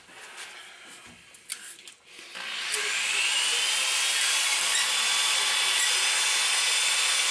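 Electric drill spinning an adjustable hone inside a valve guide of a Volvo four-cylinder cylinder head, the stone rubbing the guide bore to size it. It gives a steady rasping sound with a faint whine. A few light knocks come first, then the drill starts about two and a half seconds in.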